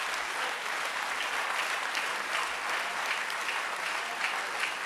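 Church congregation applauding steadily, many hands clapping at once.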